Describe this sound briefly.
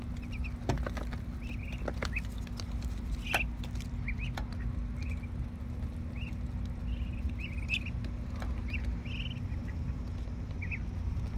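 Muscovy ducklings peeping in short, scattered chirps while they and the adult Muscovy ducks peck feed off concrete, bills tapping the ground in sharp clicks now and then.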